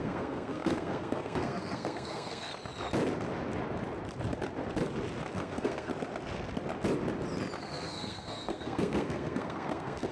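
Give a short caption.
Many fireworks going off at once: a continuous run of cracks and bangs from rockets and firecrackers.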